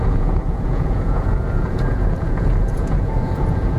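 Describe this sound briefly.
Car driving on a gravel dirt road, heard inside the cabin: a steady low rumble of tyres and road noise.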